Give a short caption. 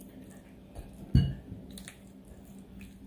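Hands squishing and rubbing a wet mustard-and-spice marinade into a raw pork shoulder on a plate: faint wet squelches and small ticks.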